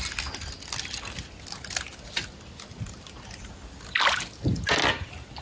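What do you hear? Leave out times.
Irregular knocks, thunks and handling noises in a small boat while fishing, with water sloshing.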